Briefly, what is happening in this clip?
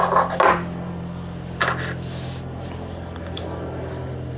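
Painted wooden marble-run track sections and pillars handled and set down on a table: scattered wooden clacks and taps, some in quick clusters, with light rubbing as pieces are slid into place.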